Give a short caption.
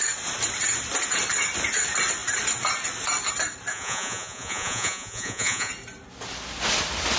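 Homemade soundsuits shaken by dancing wearers. First comes a foil-covered suit giving quick irregular clinks and jingles.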